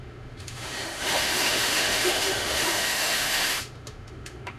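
A power ratchet runs for about two and a half seconds, spinning off a nut that holds the sterndrive's lower unit to the upper unit. It builds up about a second in and cuts off suddenly.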